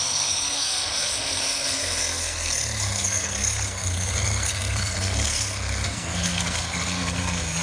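Modified pulling tractor's engine running hard under load as it drags a weight sled down the track, a steady low drone that grows stronger about one and a half seconds in, with a dense hiss above it.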